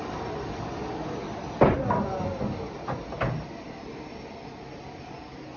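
Steady hum of running sawmill machinery, broken a little under two seconds in by four hard knocks of timber being handled, the first the loudest, spread over about a second and a half.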